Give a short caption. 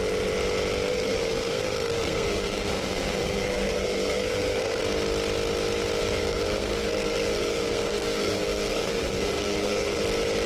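Motorcycle engine running steadily and loud, its pitch holding nearly even with slight dips and rises.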